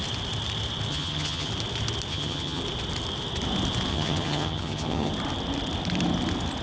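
Dry prairie grass burning in a prescribed burn: a steady rushing noise of the flames, peppered with quick crackles and pops.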